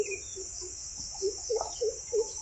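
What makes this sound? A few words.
animal calls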